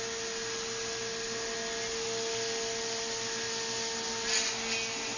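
Thermwood 5-axis CNC router running unattended while it machines a polyethylene part with a carbide cutter: a steady whine over a constant hiss. A brief hissing burst comes about four seconds in.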